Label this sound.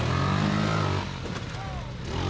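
ATV engine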